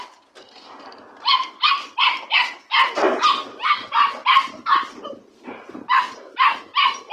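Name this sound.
puppy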